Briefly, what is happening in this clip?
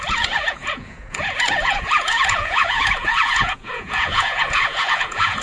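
Spinning reel whirring and clicking as a fish on the line is reeled up, over a low rumble.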